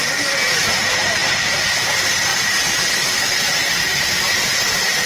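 Sawmill band saw cutting through a log: a steady hiss with a thin high whine, holding an even level.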